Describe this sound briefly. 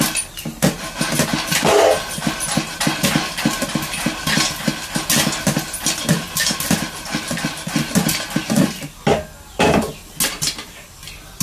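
Popcorn kernels popping in a covered pan.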